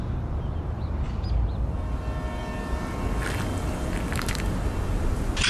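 Pump-action airpot flask dispensing tea, with short hissing spurts about three and a half and four and a half seconds in, over a steady low outdoor rumble. A brief, sharper sound comes near the end.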